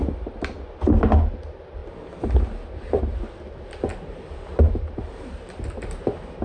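Scattered knocks and light clicks from a steam-generator iron being lifted off its plastic base and handled over a shirt on an ironing board. The loudest knocks come a little under a second in and a little over four seconds in.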